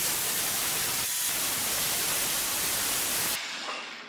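Bosch variable-speed angle grinder with a flap disc sharpening the cutting edge of a steel mower blade: a loud, steady hiss. About three and a half seconds in the grinding stops and the motor winds down, ending in a knock as the grinder is set down.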